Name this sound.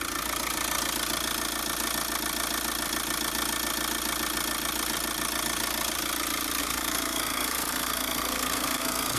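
diesel engine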